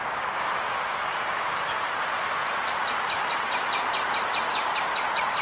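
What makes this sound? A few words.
bird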